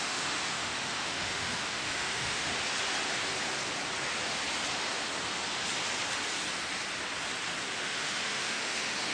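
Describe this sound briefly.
Steady hiss of rain, with a faint low rumble underneath from the diesel locomotives approaching.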